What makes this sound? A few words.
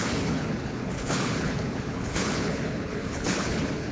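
anti-aircraft gun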